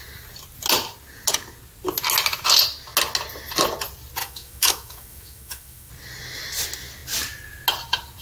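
Sharp metal clinks and taps of a wrench and bolts being worked on a Triumph 650 twin's rocker box, a quick cluster of them in the first half, then softer rubbing and handling sounds.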